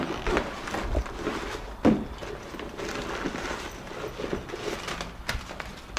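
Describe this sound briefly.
Rustling and clattering as things are pulled out of a backpack, with sharp knocks as items are set down on a wooden bench.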